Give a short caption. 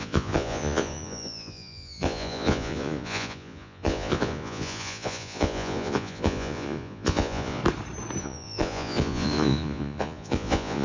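Fireworks display.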